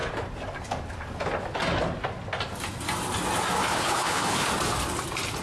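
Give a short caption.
Folding steel scissor gate of an old freight elevator being drawn across by hand.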